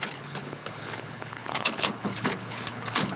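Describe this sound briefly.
Wire cutters snipping wires, and wire bundles and parts rattling against the sheet-metal chassis of an old FM receiver being stripped apart: irregular sharp snips, clicks and clinks.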